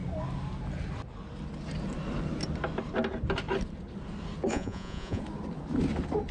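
A low vehicle engine rumble that drops away about a second in, followed by a run of sharp clicks and knocks, with a louder knock at the end.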